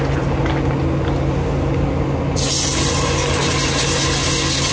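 Marinated oxtail pieces going into hot curried canola oil in a pot: a sizzle starts suddenly about two and a half seconds in and keeps going over a steady low hum, after a few faint clicks.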